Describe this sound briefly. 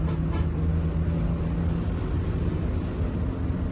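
Tour bus engine running under load, heard from inside the cab as a steady drone over road noise.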